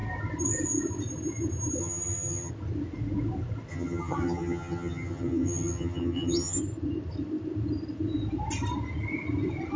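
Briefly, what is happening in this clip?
Excavator's engine running steadily with a low rumble as it holds a load over the cone crusher.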